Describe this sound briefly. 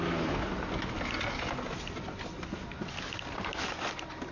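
Abrasive sanding of the painted body panel of a Nissan R31 Skyline: quick, steady back-and-forth rasping strokes.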